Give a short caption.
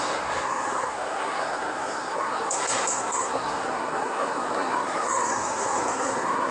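Outdoor ambience: a steady background hiss with a few short, high bird chirps.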